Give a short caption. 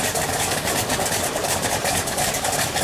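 Antonov An-2's nine-cylinder Shvetsov ASh-62 radial engine catching on its first start after installation.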